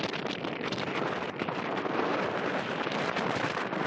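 Wind buffeting the microphone over the wash of choppy sea water: a steady, rushing noise with no distinct engine note.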